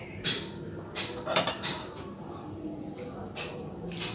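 Close-miked eating sounds of a person eating rice and curry by hand from steel dishes: a handful of short, sharp smacks and clicks of chewing and handling food, spread out with small gaps between them.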